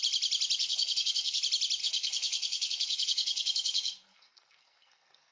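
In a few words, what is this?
bird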